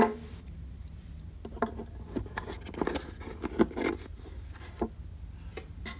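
A sharp knock just after the start, then scattered light taps and scrapes as a ukulele bridge is moved about and set in place on the unfinished top of the body.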